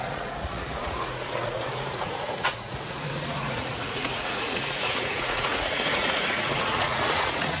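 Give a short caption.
Rivarossi 0-8-0 model steam locomotive running on the layout track, its motor and gearing turning and its wheels rolling on the rails, now running freely after being freed from seizing.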